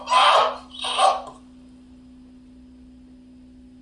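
A man's voice giving a few short, breathy exclamations in the first second and a half. After that only a faint steady hum remains.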